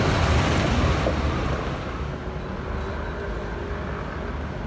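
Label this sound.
vehicle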